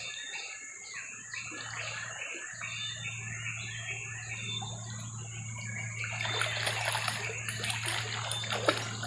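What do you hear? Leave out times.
A large patin (Pangasius catfish) thrashing at the water's surface close to the bank as it is reeled in, splashing in several bursts.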